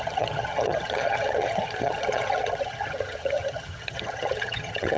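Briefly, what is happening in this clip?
Muffled underwater sloshing and gurgling of sea water around a submerged microphone. It swells and fades several times, with scattered small clicks and low thumps.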